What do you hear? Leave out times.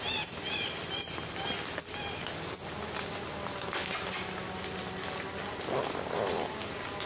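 Tropical forest insects droning steadily at a high pitch.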